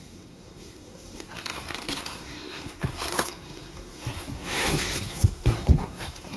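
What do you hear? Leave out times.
Plastic zip-top bags of fittings crinkling and rustling as they are handled.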